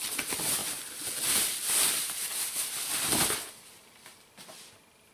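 Thin plastic bag rustling and crinkling in surges as a speaker is pulled out of it, stopping about three and a half seconds in; then only a couple of faint ticks.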